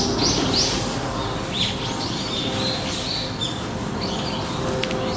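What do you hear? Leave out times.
Small birds chirping again and again in quick little runs of high notes, over a low steady background hum.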